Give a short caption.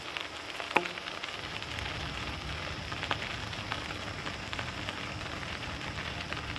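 Bicycle tyres rolling over a gritty dirt path: a steady crackling crunch full of small clicks.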